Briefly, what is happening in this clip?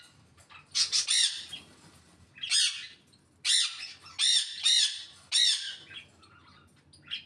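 African grey parrot squawking and calling over and over: loud, sharp calls in quick clusters with short pauses between them.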